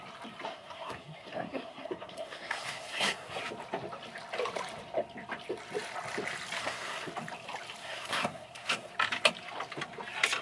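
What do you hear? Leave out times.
Water lapping and sloshing against a small boat's hull, with frequent sharp clicks and knocks and a faint steady hum underneath.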